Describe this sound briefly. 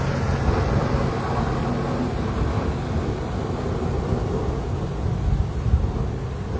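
A heavy utility truck's engine running steadily as it drives through floodwater.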